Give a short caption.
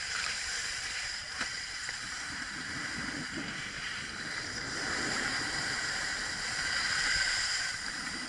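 Skis scraping and hissing over groomed snow through a run of turns, swelling and fading as the edges bite in each turn.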